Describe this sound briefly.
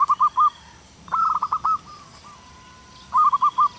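Zebra dove singing.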